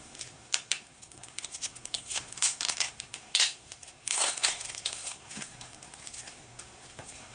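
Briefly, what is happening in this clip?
Plastic wrap crinkling and tearing as it is pulled off a deck of game cards.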